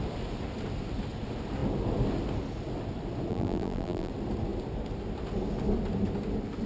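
Thunder rumbling low and continuously, rising and falling without a sharp crack, with rain falling.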